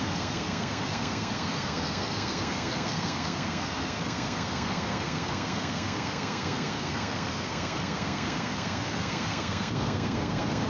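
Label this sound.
stream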